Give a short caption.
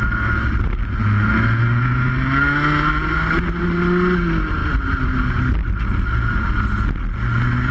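Rotax Max 125cc single-cylinder two-stroke kart engine at racing speed, its pitch climbing and dropping over and over as the kart accelerates and slows for corners.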